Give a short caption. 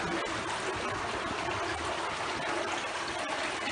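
Flowing water running steadily with an even rushing sound.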